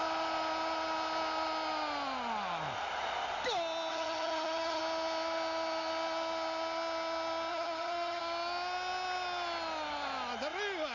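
Spanish-language football commentator's long drawn-out goal cry, held on one steady pitch for about three seconds and sliding down. After a quick breath it is held again for about six seconds, lifting slightly before it falls away. Stadium crowd cheering underneath.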